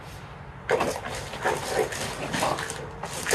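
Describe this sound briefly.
Clear plastic bag rustling and crinkling in scattered short bursts as a bagged mini chainsaw is lifted out of its cardboard box.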